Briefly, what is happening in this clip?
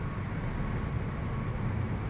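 Steady road traffic: a jeepney, motorcycles and cars driving past with a continuous rumble of engines and tyres.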